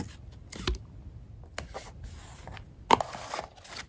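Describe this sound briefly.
Paper stickers being peeled one by one off a roll, each peel a short crackling tear, and pressed down onto a notebook page with scattered light taps and clicks of fingers on paper.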